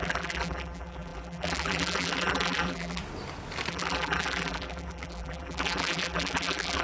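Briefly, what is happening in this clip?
Plastic Samyang instant-noodle packet crinkling as it is handled, in four separate bursts of crackling.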